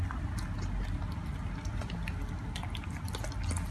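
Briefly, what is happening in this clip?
A Siberian husky chewing and crunching small pieces of dry dog treat picked off the floor, heard close up. There are many sharp, irregular crunches.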